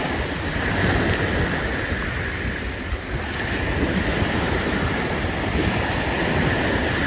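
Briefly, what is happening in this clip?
Small waves breaking and washing up a pebble beach.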